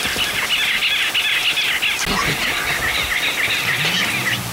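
Birds chirping and calling together, a dense chatter of many short calls that thins out just before the end.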